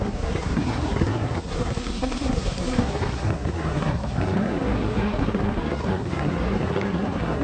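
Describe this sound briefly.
Steady wind rush on the microphone of a GoPro carried aloft by a 3DR Solo quadcopter, mixed with the constant hum of the drone's propellers and motors.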